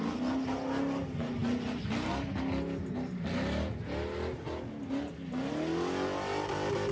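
Ford Mustang doing donuts: its engine revs climb and drop several times, with a long rising rev about five seconds in, over continuous tire screech.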